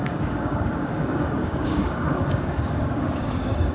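Low, steady rumble of a passing train, growing slightly louder.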